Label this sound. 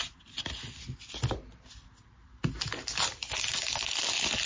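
card pack wrapper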